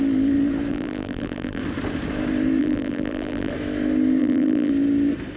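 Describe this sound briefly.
Vehicle engine under way, its note climbing slowly and dropping back at each gear change.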